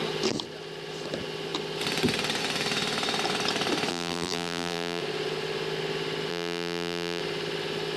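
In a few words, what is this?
jackhammer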